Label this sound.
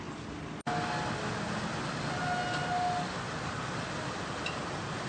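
propeller wash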